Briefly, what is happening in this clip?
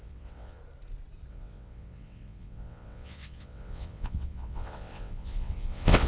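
Handling noise: irregular knocks, crunches and rustles.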